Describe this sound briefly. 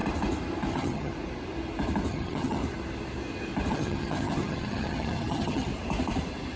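A railway train rolling past.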